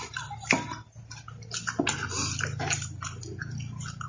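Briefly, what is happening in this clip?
Close-up chewing of banana: wet mouth smacks and sharp clicks, irregular and scattered.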